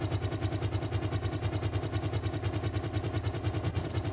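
Helicopter rotor sound, a fast, even chopping beat that holds steady.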